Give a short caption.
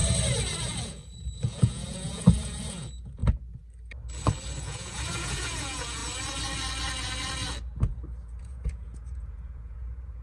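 Hand screwdriver driving the mounting screws of a metal switch panel, with several sharp clicks and scrapes of the tip in the screw heads.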